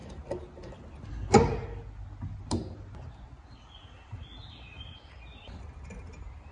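Slip-joint pliers working a rusty fastener out of an iron strap on old wood: a sharp metallic click with a brief ring about one and a half seconds in, a second click a little over a second later, then a few faint high chirps.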